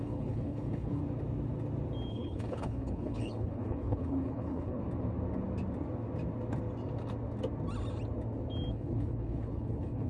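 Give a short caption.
Heavy vehicles' diesel engines running steadily, a deep, even drone.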